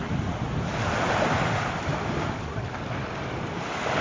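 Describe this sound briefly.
Small sea waves washing onto a beach.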